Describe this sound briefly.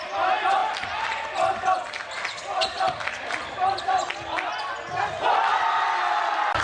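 Basketball being dribbled on a wooden gym floor during live play, with repeated bounces, amid the talking and shouting of players and onlookers.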